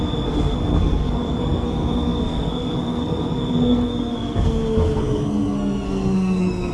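Electric tram running, with a rumble under a high whine that starts falling steadily in pitch about halfway through as the tram slows down.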